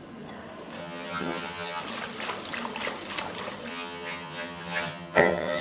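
A metal wire whisk stirring thick lentil soup in a stainless steel pot, its wires clicking and scraping against the pot over sloshing liquid. About five seconds in comes a sharp metal clang that rings briefly, and a loud knock right at the end.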